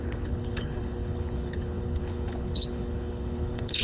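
Light clicks and taps of small metal carburetor parts being handled on a Rochester Quadrajet body, scattered and sparse, with a quick cluster of clicks near the end.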